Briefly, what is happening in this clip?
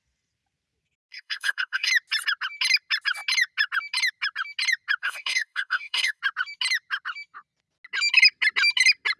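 Grey francolin calls: after a few faint notes and two short rising whistles, long runs of rapid, loud, repeated notes come in four stretches with brief pauses between them.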